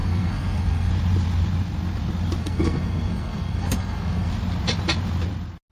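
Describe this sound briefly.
Steady low hum while lemon and ginger slices simmer in water in a pot on the stove.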